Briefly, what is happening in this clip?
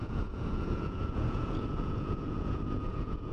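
Small dual-sport motorcycle riding at speed, its engine running steadily under heavy wind rushing over the microphone.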